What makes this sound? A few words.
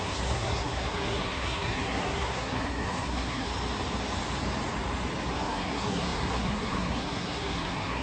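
fire truck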